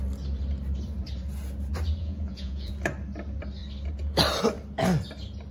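Scattered clicks and knocks of a lug wrench working the wheel nuts on a steel-studded wheel hub, over a steady low hum. About four seconds in, a person coughs loudly.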